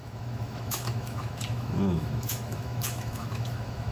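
Close-miked eating sounds: wet lip smacks and scattered sharp mouth clicks as a rib is chewed and pulled at by hand, over a steady low hum.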